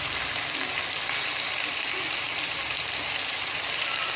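Sliced onions and green chillies frying in hot oil, with ginger and garlic paste just added: a steady sizzling hiss with a few faint clicks.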